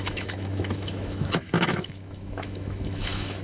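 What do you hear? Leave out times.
Fishing pliers being worked in the hands, giving a few sharp clicks.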